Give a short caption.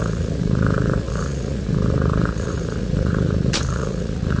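Domestic cat purring steadily while being stroked.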